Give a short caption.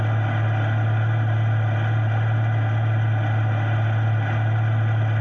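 Off-road vehicle engine idling steadily, a constant low hum that stays level throughout.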